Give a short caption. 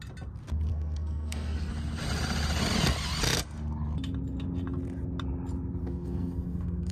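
Cordless Milwaukee impact drivers driving bolts and screws into a metal junction box on a solar mounting rail.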